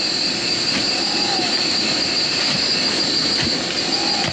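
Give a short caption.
Forest insects buzzing in a steady, high, pulsing chorus.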